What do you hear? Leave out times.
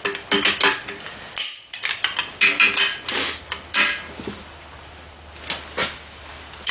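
Wrench and socket clicking and clinking on the bolts of a steel torque plate as it is torqued down onto an engine block, in short bursts of sharp clicks with pauses between. The plate is being tightened in sequence to stress the block as the cylinder head would, ready for honing.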